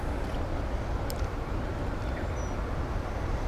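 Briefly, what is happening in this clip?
Steady wind rumble on the microphone.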